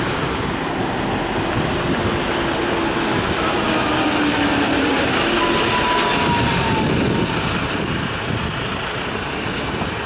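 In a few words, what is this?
vehicle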